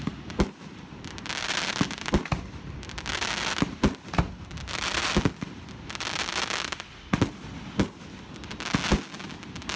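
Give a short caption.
Aerial fireworks going off overhead.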